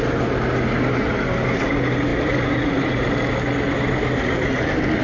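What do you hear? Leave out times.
A steady mechanical drone with a constant low hum that does not change.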